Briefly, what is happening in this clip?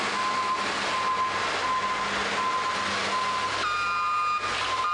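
Public works truck's reversing alarm beeping at an even pace over its running diesel engine.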